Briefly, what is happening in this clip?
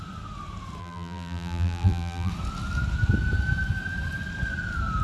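Fire apparatus siren on wail, sweeping quickly up, holding.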